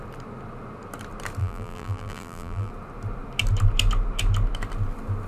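Computer keyboard keys clicking in irregular taps, sparse at first and busier from about three seconds in, with soft low thuds under them.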